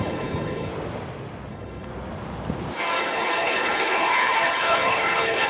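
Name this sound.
train horn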